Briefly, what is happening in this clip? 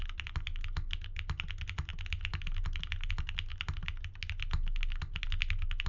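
Steady, fast typing on a Phoenix R1 custom mechanical keyboard with a brass base, ABS plate and lubed Cherry MX Black linear switches. It makes a continuous stream of quick keystroke clacks.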